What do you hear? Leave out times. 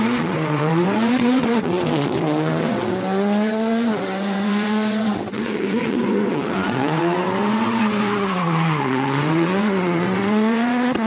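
Turbocharged Subaru WRX STI rallycross car idling steadily.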